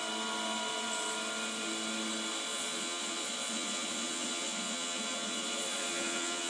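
Electric potter's wheel running at a steady speed, its motor giving a constant whine with several steady tones over a hiss, while wet raku clay is centred and opened on the wheel head.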